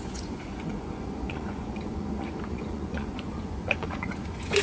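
A man drinking from a plastic bottle: faint swallowing and mouth clicks, with a few louder clicks near the end.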